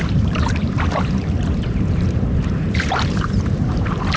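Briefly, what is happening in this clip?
Small wavelets of a calm sea lapping at a sandy shoreline: many small, irregular splashes and trickles over a steady low wash.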